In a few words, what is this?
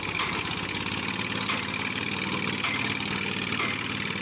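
diesel engine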